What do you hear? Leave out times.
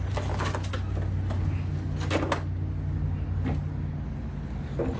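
Steel Craftsman rolling tool cabinet being lifted out of a vehicle's cargo area and set down on its casters, with scattered metal clanks, knocks and rattles of the cabinet and its contents.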